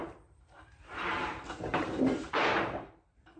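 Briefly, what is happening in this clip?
Clunks and scrapes of spanners and metal parts being handled while the cutter on a homemade woodworking machine's spindle is changed, in several short separate bursts with the motor not running.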